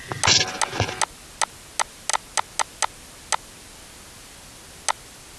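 Computer mouse button clicking: about ten sharp single clicks in quick succession over the first three and a half seconds, then one more about five seconds in.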